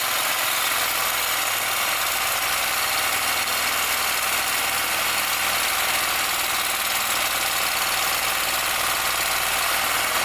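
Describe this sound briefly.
Reciprocating saw running steadily as it cuts through a steel leaf-spring U-bolt that would not loosen.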